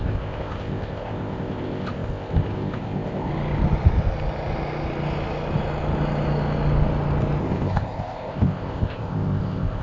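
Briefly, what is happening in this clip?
Bicycle rolling along an asphalt path: a steady rush of tyre noise and wind on the microphone, with a low hum and a few small clicks and rattles.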